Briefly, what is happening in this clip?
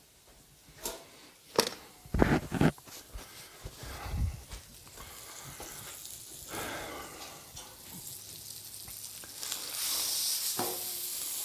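Ribeye steak sizzling as it sears on a Blackstone flat-top griddle.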